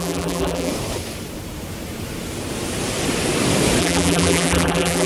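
A rushing noise with no tune in it: it eases off, then swells to a peak about four seconds in and falls back, like a wave of surf.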